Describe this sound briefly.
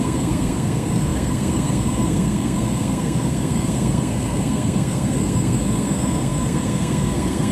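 Steady drone of a single-engine high-wing light plane's engine and propeller, heard from inside the cabin in flight.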